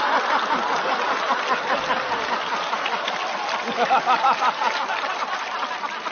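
Studio audience laughing loudly together, with scattered clapping, easing off slightly toward the end.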